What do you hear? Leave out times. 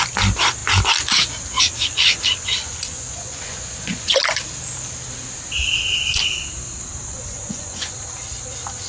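Sharp clicks and scrapes in irregular bursts from a fish being worked on a wooden chopping board, over a steady high chirring of crickets.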